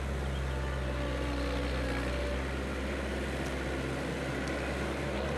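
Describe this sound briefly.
Norcar A72 mini loader's engine running and revving up and down as it scoops, drives and lifts its bucket.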